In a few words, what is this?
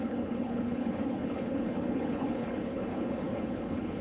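diesel locomotive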